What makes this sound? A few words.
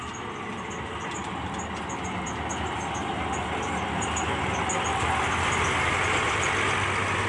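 combine harvester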